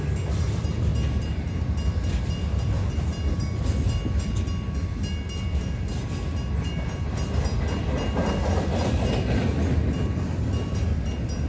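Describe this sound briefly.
A freight train's cars rolling past close by, steel coil cars, boxcars and tank cars on jointed track.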